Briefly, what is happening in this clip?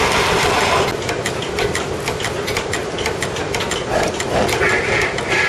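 1910s Junghans wall-clock striking train running: the gears and fly whir steadily.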